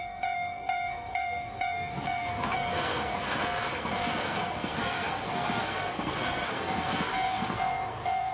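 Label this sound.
crossing bell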